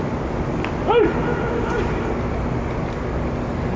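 Steady open-air ballpark background noise, with one short, loud shouted call about a second in that rises and then falls in pitch.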